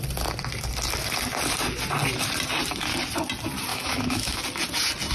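Crisp fried samosa pastry crackling as a knife cuts through it and fingers break it open: a run of small irregular crackles, with one sharper crack about one and a half seconds in.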